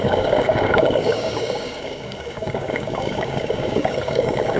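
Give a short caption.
Scuba diver's regulator exhaling, heard underwater.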